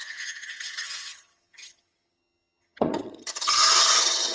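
Dry popcorn kernels rattling as a scoop digs into a bowl of them, then, after a silent pause of about a second and a half, a louder clatter as the scoopful of kernels pours into the air popper's chamber.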